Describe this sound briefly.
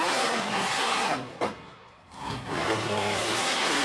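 Michigan Ice Monster monster truck's engine revving hard over and over.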